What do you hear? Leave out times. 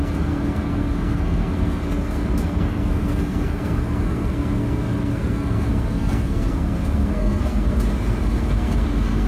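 Inside a Scania OmniCity single-deck bus under way: the diesel engine and driveline drone steadily, the engine note shifting a few times as the bus changes speed.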